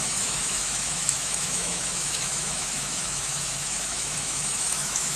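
Chopped onions frying in hot mustard oil in a kadhai: a steady crackling sizzle that gets a little quieter near the end.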